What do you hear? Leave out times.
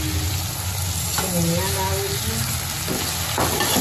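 Dry Maggi noodles and vermicelli being stirred with a steel spatula in a steel kadai over sautéed vegetables: a steady light sizzle with the spatula scraping and knocking against the pan.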